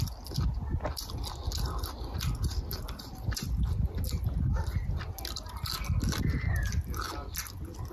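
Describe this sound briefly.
Close-up chewing and crunching of Thai mango salad with pickled salted crab, full of sharp crisp clicks as the crab shell and crisp vegetables are bitten.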